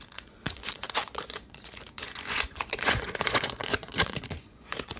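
Foil wrapper of a Donruss Optic football card pack being torn open and crinkled in the hands. It makes an irregular run of crackling and tearing that is loudest about three to four seconds in.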